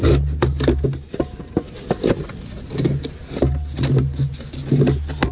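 Hard plastic airbox silencer of a Sea-Doo 787 being pulled and wrestled loose by hand: repeated knocks, scrapes and clicks of plastic, with two spells of low rumble, one at the start and one in the second half.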